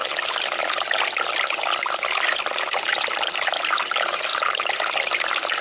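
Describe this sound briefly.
Small forest creek flowing over rocks and pebbles, a steady, gentle trickling with no deep rush.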